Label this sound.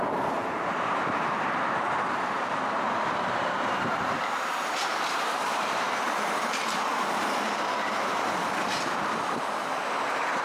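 traffic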